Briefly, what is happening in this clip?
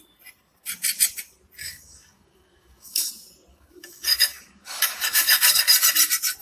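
Steel screwdriver shaft scraped along the edge of a kathi peeta blade to sharpen it, a dull edge being honed. A few separate scraping strokes come first.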